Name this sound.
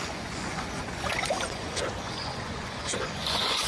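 fish splash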